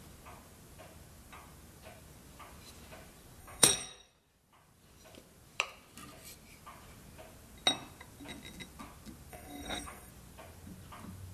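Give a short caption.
Sharp taps of a hammer on a center punch, marking hole centres on a metal flange. The taps are scattered singly.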